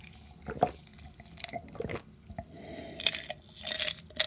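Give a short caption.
Close-miked gulping of an iced drink from a glass: repeated swallows with liquid sounds and small clicks, as the glass is drained.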